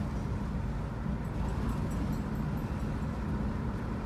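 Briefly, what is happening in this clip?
Steady low rumble of a car's engine and tyres heard from inside the moving car's cabin, with city traffic outside.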